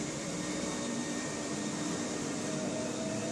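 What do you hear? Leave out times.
Cable-haulage winch of a funicular running: the big steel cable drum and its open ring gear and pinion turn with a loud, steady machine din and a steady gear whine.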